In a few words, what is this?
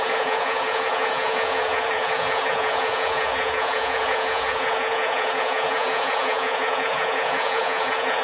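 coil winder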